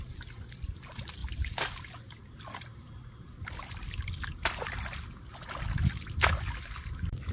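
Hands scooping mud and water in a shallow flooded rice paddy: sloshing and dripping, with a few sharp splashes, the clearest about two, four and a half and six and a half seconds in.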